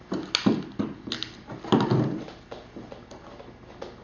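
Small die-cut paper flowers handled and pressed together on a tabletop: soft paper rustles with a few sharp little taps and clicks.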